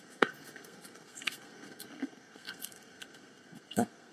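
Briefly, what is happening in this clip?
Hands handling an upholstered console cushion.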